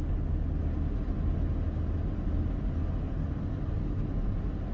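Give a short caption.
Car engine and tyre road noise heard from inside the moving car: a steady low rumble.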